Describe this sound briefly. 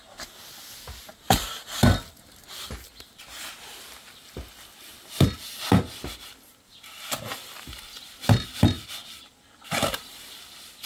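Hand building work: irregular knocks and scrapes, with several heavy thuds that come in pairs.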